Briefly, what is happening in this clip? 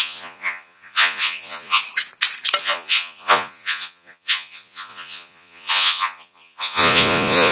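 A person eating rice mixed with lentils and mashed potato by hand: chewing and smacking sounds, irregular short clicks, and fingers squishing and wiping the food across the plate in a couple of longer smearing stretches.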